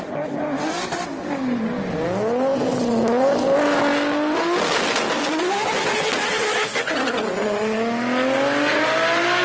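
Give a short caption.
Turbocharged car engines at full throttle, in three cut-together clips: first an engine pulling hard with its pitch climbing.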